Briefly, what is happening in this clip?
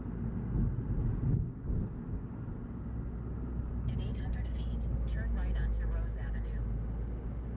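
Road noise inside a moving car's cabin: a steady low rumble of engine and tyres.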